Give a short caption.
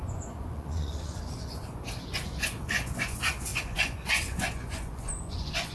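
Schipperkes playing.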